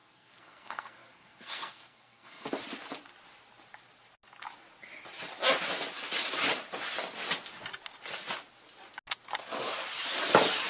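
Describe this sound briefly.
Plastic wrap and a foam sheet rustling and crinkling, with styrofoam packing being handled, as a computer monitor is lifted out of its box and the packing is gone through.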